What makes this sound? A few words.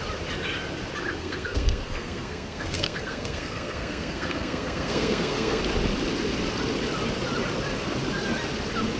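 creek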